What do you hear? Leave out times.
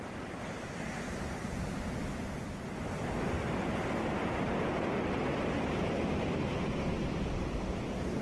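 Ocean surf washing up a beach: a steady rush of noise that swells and fades with each wave, three surges in all.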